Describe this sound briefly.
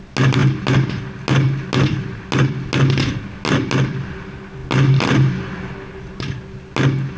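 Aerial firework shells bursting overhead.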